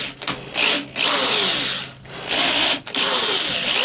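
Old corded electric drill with a 3/16-inch bit boring into raw horn, run in short bursts. The motor's whine rises and falls as the trigger is squeezed and let off, dropping away briefly three or four times.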